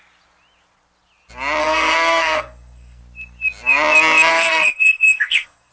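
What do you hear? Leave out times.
Short bursts of bird chirping alternating with loud animal calls.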